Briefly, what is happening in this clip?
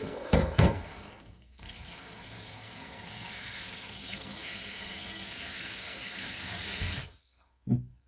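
Pull-out kitchen faucet spray head running water into a plastic tub in a stainless-steel sink, rinsing it out.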